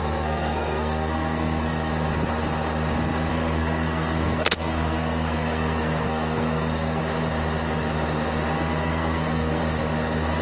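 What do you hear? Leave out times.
Small motorbike engine running at a steady cruise with wind rush on the microphone.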